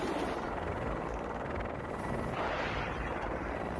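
Military helicopter in flight, heard from a camera mounted outside on the fuselage: a loud, steady rush of rotor, turbine and wind noise that grows brighter about two and a half seconds in.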